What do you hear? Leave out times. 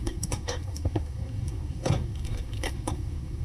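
PLA plastic support material snapping and cracking as it is broken out of a 3D-printed lure shell with needle-nose pliers.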